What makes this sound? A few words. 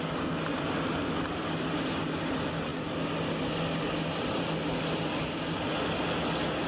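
aircraft tug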